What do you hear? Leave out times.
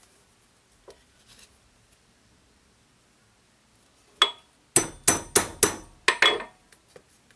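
Hand tools knocking on a workbench: several bursts of quick, sharp strikes, five or six in a row.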